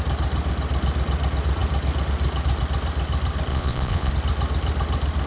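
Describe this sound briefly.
Briggs & Stratton twin-cylinder engine with a double carburettor setup running steadily at an even speed, turning the propeller on a short test run.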